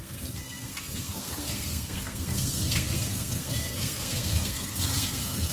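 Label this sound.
water tap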